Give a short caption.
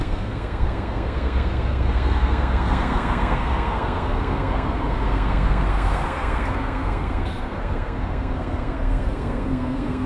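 Road traffic: a car passing.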